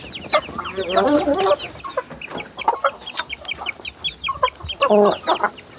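A farmyard flock of chickens and chicks clucking and cheeping as they are fed, with a steady run of short high cheeps and a few louder clucks.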